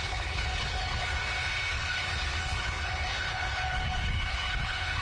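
GE90-115B high-bypass turbofan engine running steadily at triple-redline power, with fan speed, core speed and exhaust gas temperature all held at their limits. It gives a steady deep rumble with several high, even whining tones over it.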